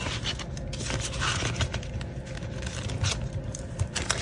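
Clear plastic binder envelopes and paper banknotes rustling and crinkling as cash-budget binder pages are turned and handled, with a few light clicks.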